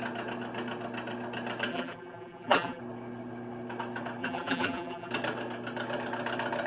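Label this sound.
wood lathe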